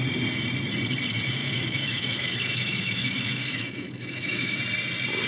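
Aerosol can of carb and choke cleaner spraying through its extension straw into a fuel hose: a steady hiss that stops briefly about three and a half seconds in, then resumes.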